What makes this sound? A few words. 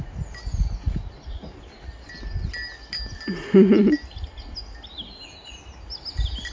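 goat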